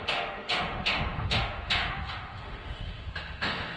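Hammer striking steel on the Speedfloor deck: a quick, even run of sharp ringing metal blows, about two and a half a second, then a short pause and a few more blows near the end.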